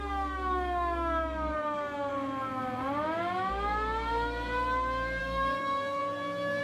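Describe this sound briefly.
Roof-mounted siren of a VW T2 bay window (Kombi) ambulance sounding a wail.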